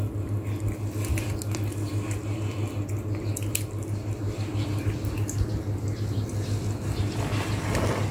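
Cats chewing cooked chicken wings: irregular small crunches and clicks of teeth on bone and gristle, over a steady low hum.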